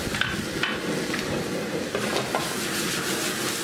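Beef, onion and ají amarillo sizzling in a hot wok as they are stir-fried, with several sharp clicks and knocks against the pan as the food is tossed.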